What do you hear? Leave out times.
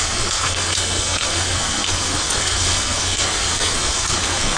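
Close mouth sounds of someone chewing spicy rice cakes (tteokbokki): irregular wet clicks and smacks, over a steady low hum.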